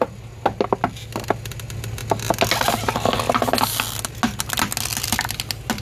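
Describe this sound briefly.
Hollow shiny plastic pumpkin ornament cracking and crumpling under a slowly rolling car tyre: a long run of sharp cracks and crackles.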